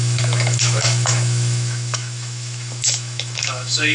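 A few sharp clicks and taps: two close together about a second in, a louder one near three seconds, then smaller ticks, over a steady low electrical hum.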